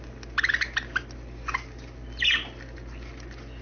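Pet budgies chirping while they feed from a hand: a quick run of short high chirps about half a second in, a few single chirps after, then one louder, harsher call about two and a half seconds in.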